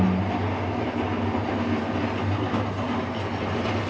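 Steady low rumble of street traffic, like a heavy vehicle's engine running, with a short low tone right at the start.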